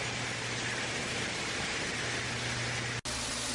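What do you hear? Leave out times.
Truck running, heard from inside its cab: a steady, loud rushing noise with a low hum.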